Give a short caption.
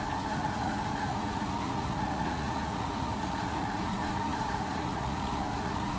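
Monsieur Cuisine Connect kitchen robot's motor running steadily with an even hum, mixing bread dough in its closed steel bowl.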